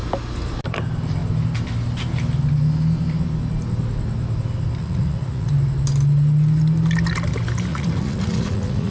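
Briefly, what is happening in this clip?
Scattered metallic clicks and clinks of hand tools working on a truck's brake line over a steady low hum.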